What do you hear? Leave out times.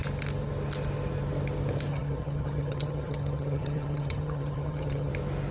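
Scattered light clicks and taps as fingers work the lifting back wing flaps of a King Arts diecast Iron Man Mark 46 figure.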